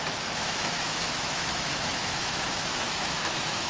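Heavy rain pouring steadily onto an asphalt street, pavements and trees: an even, unbroken hiss.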